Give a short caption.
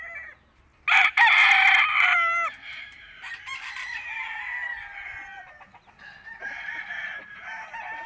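Several penned roosters crowing one after another, about a dozen crows in all, some running into each other.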